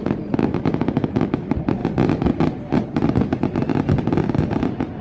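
Aerial fireworks going off in a dense, rapid string of bangs and crackles, thinning a little near the end.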